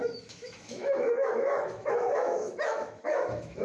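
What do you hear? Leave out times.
Dogs barking and yipping in a run of about ten short, fairly high-pitched calls.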